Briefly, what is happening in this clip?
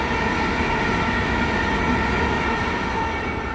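London Underground S7 Stock District line train pulling into a platform.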